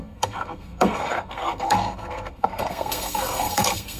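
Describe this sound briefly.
Wooden spoon stirring blended daal in a pot, knocking and scraping against the pan several times.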